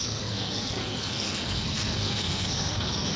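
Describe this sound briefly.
Garden ambience of birds chirping.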